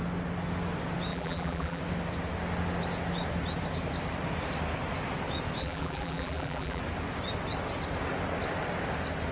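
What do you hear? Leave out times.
Outdoor ambience: small birds chirping over and over in short high notes, over a steady low engine hum and a constant rushing background noise.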